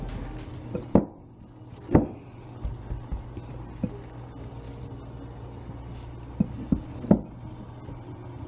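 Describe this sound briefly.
Hands kneading a wet meatloaf mix of ground meat, egg and breadcrumbs in a glass bowl: soft squishing and patting, with a few short, sharp knocks scattered through as the hands press down against the bowl.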